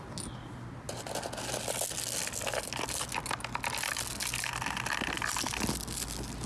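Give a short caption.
Wrapping crinkling and rustling, with quick clicks, as a piece of jewelry is taken out of a box.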